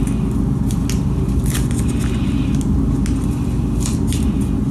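Masking tape being handled and wrapped tightly around a wire at a drill chuck by hand: faint scattered crackles and ticks of the tape peeling and pressing down, over a low steady hum.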